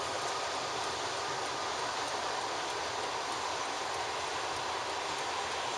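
Freight train of tank cars rolling past at a steady pace: a continuous noise of steel wheels running over the rails and the cars rattling.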